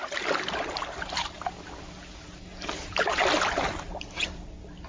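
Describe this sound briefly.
Paddle strokes in the water from a small paddled boat: irregular splashes and trickling drips off the blade.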